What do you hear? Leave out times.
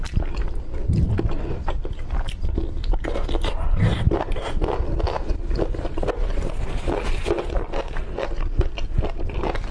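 Close-miked ASMR eating: a person slurping and chewing spicy instant noodles, a dense run of quick wet smacks and clicks that keeps going throughout.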